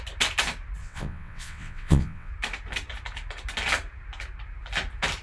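Plastic wrapping of a sealed trading-card pack crinkling and tearing as gloved hands rip it open, in a run of sharp crackles. A louder thump comes about one and a half seconds in.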